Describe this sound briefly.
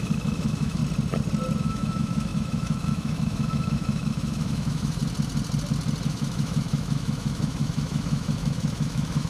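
Narrow-gauge diesel locomotive engine idling with a steady low throb.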